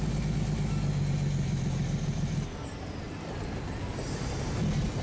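Truck engine running under load, heard from inside the cab on a rough gravel road. The steady low engine note drops away and softens about two and a half seconds in, then builds again near the end.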